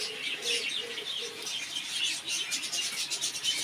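Many caged pet birds chirping together in a dense, overlapping chatter. A low coo sounds through the first second and a half.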